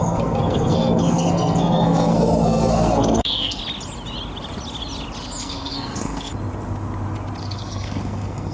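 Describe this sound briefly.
Small songbirds at a seed feeder giving scattered short, high chirps, several sliding down in pitch.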